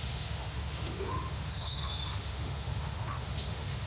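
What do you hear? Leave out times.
Outdoor ambience: a steady low rumble and a high hiss.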